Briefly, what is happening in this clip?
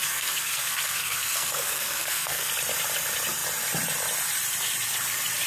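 Tap water running in a steady stream into a basin, splashing onto a shirt soaking in the water.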